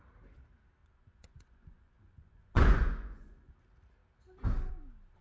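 Two loud thuds about two seconds apart, each fading out quickly, the first the louder.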